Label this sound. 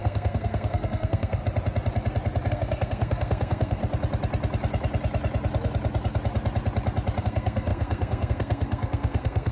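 tractor engine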